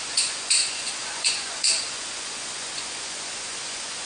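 A few scattered hand claps from the congregation, five sharp claps at uneven spacing in the first two seconds.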